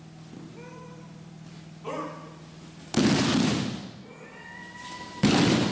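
A group of children doing breakfalls together on judo-style mats, their bodies and hands slapping the mats at once. This makes two loud crashes about two seconds apart, each echoing briefly in the hall.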